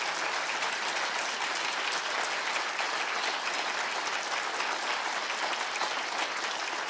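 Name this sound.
applause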